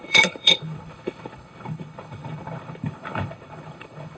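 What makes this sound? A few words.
chewing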